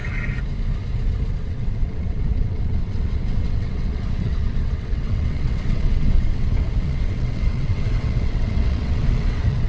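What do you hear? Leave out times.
A car driving, heard from inside the cabin: a steady low road-and-engine rumble.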